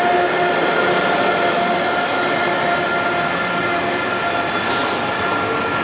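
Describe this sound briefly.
Electric locomotive hauling a container freight train past at close range.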